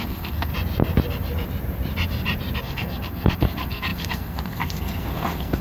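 Small dog panting quickly, a fast run of short breaths. Two sharp knocks stand out, one about a second in and one near the middle.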